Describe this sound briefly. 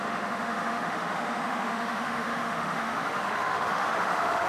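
Diesel engine of a London Transport RT double-decker bus running as the bus pulls slowly past close by, growing steadily louder as it draws alongside.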